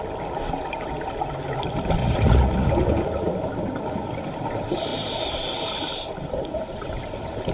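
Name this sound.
underwater water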